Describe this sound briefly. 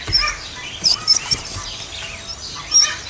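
Outdoor ambience of birds singing, with many short chirps.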